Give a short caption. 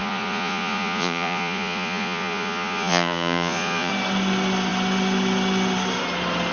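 Tow truck's engine running steadily with a tonal whine.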